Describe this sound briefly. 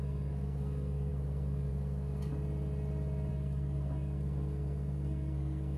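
Cat 262D skid steer's diesel engine running steadily under load.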